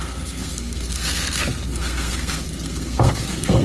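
Hands pressing and shifting wet marinated pork ribs in a glass baking dish, a quiet handling sound, with two short knocks a little past three seconds in.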